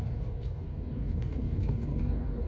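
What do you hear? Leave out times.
Steady low rumble of a moving bus heard from inside the passenger cabin: engine drone and road noise, with a faint steady hum over it.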